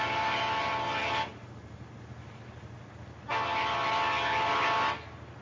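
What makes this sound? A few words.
boat horn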